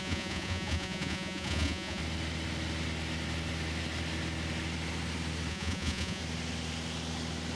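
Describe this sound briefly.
Piper PA-28 light aircraft's piston engine and propeller running steadily in level flight, heard from inside the cabin as an even, unchanging drone.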